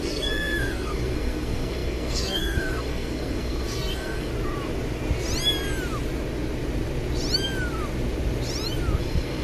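Kitten mewing over and over: high-pitched calls that rise and then fall, one every second or two, over a steady low background noise.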